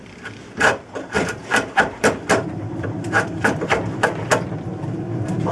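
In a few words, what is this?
wood rasp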